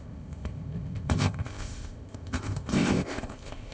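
Cardboard shipping box being handled and turned over on a table: a few sharp knocks, then a scraping rustle about three seconds in, over a low steady hum.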